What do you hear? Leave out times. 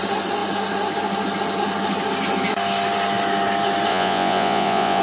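Irregular knocks and scrapes of a heavy wooden log being shifted on a workbench.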